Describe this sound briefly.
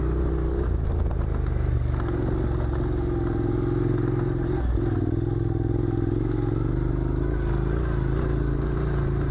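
Honda NC700's 670 cc parallel-twin engine running at low revs under a rider on a rough dirt track, its pitch rising and falling gently with the throttle. Clatter from the tyres and bike over the loose gravel runs along with it.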